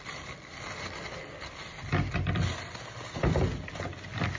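Handling noise close to the microphone: rubbing and rustling with dull bumps, the loudest about halfway through and two more around two seconds in and near the end.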